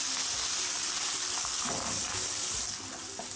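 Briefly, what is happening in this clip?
Chopped onion frying in hot ghee in a kadai.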